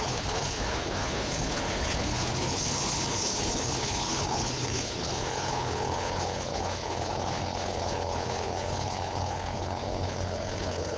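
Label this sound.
lawn mower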